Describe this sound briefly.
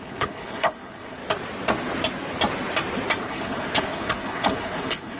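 Large bush knife chopping into green bamboo laid on a log.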